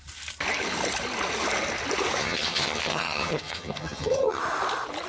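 Lake water sloshing and splashing as a person wades waist-deep, over a steady wash of water and wind noise, starting about half a second in, with a few brief voices of other bathers.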